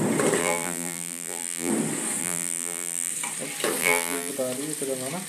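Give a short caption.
Mutton and masala sizzling in hot oil in an open aluminium pressure cooker, with a steel spoon scraping and stirring against the pot in repeated strokes.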